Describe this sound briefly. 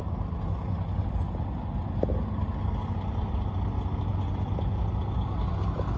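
A diesel semi-truck engine idling with a steady low rumble.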